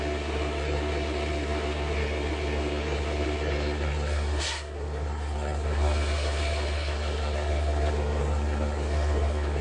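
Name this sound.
diesel locomotive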